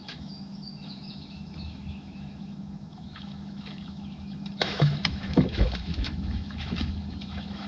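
A crawfish trap line being hauled up hand over hand from the lake over the side of a boat: water splashing and dripping off the rope, with a cluster of sharper knocks and splashes about halfway through, over a steady low hum.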